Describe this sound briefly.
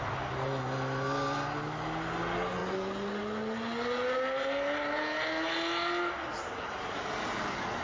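Sports car engines accelerating hard one after another, over steady road noise.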